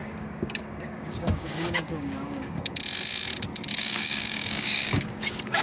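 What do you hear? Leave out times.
Boat engine humming steadily at idle while a heavy fishing reel is cranked against a hooked white sturgeon. There are a few sharp clicks and three short bursts of splashing.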